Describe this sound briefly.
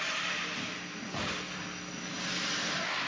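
Ice hockey play: skate blades scraping and carving the ice in swelling hisses, with several sharp clacks of sticks and puck, over a steady low hum.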